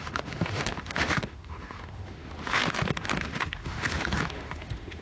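A dog chewing and crunching a dried beef lung treat: quick irregular crackling clicks in two spells, the louder one about two and a half seconds in.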